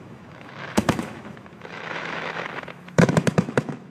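Aerial fireworks shells bursting: a few sharp bangs about a second in, a spell of crackling glitter in the middle, then a quick volley of bangs a little past three seconds.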